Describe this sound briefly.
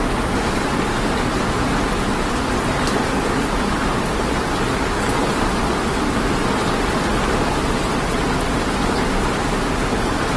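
Steady rain falling, an even, unbroken hiss of many drops.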